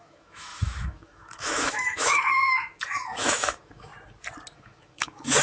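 Short breathy noises of someone eating, slurping and blowing on hot instant noodles four or five times. A rooster crows in the background about two seconds in.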